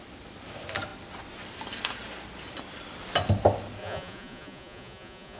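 Metal combination square being handled and set against a wooden workpiece, giving a handful of light clicks and taps. The loudest is a knock nearly three and a half seconds in.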